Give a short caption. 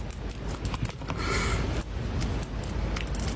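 Adhesive rhinestone face decoration being peeled off the skin: a dense, continuous run of small crackles and clicks as the stones and their backing pull away.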